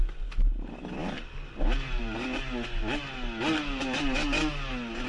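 Dirt bike engine being ridden on a rough trail, its revs rising and falling over and over as the throttle is worked, with a few sharp knocks and clatter from the bike over the ground.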